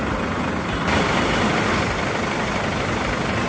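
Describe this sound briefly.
Diesel coach engine idling steadily with a deep low running sound.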